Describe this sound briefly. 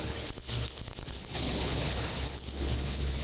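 Stick welding arc burning against a galvanized steel pipe: a steady crackling hiss with brief breaks now and then.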